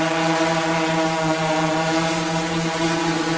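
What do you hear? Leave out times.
Multirotor drone hovering.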